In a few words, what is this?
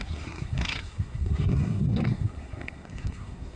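cat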